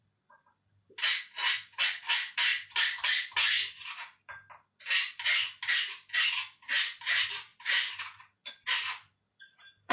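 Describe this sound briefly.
Pestle working in a mortar.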